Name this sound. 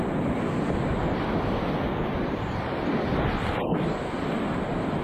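river rapids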